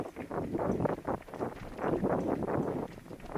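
Mountain bike clattering over rocky singletrack: a dense, irregular run of knocks and rattles from the tyres hitting rock and the frame and chain shaking.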